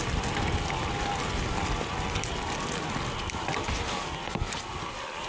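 Mountain bike rolling down a dirt and leaf-covered forest trail: steady rushing tyre noise with scattered sharp clicks and knocks from the bike rattling over bumps, the loudest about four and a half seconds in.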